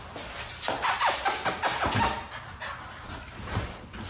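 Pit bull dogs, an adult and a puppy, moving and playing on a concrete garage floor: a scatter of short clicks and scuffs with dog noises, mostly in the first half, then quieter.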